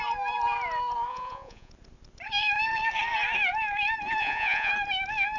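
Domestic cat yowling: two long, drawn-out yowls, the first ending under two seconds in, the second held steadily after a short break.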